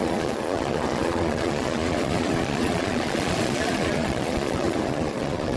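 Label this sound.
waves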